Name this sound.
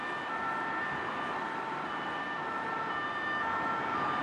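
police siren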